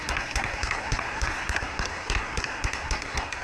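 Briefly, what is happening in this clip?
Audience applause.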